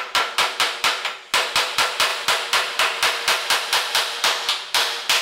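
Hammer driving a small nail into a stack of plywood strips: a fast, even run of about twenty-five strikes, about five a second, each with a short ring, with a brief pause about one and a half seconds in.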